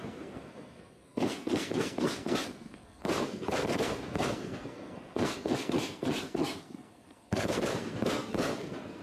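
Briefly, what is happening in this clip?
A 30 mm, 100-shot firework cake firing in quick volleys.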